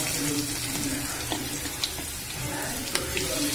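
Breaded onion rings frying in hot oil in a pan: a steady sizzle with scattered small crackles and pops.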